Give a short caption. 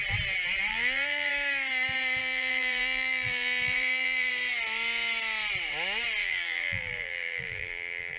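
Stihl 021 two-stroke chainsaw revved to full throttle and let back toward idle several times.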